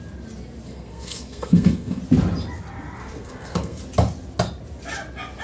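Chickens clucking in a few short, sharp calls about one and a half and three and a half seconds in, with a rooster starting to crow near the end.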